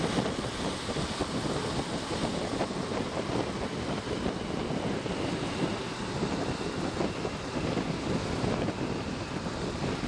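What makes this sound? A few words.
diesel locomotive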